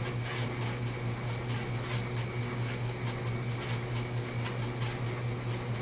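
A steady low mechanical hum, like a running fan or motor, with a few faint, short scratchy ticks scattered over it.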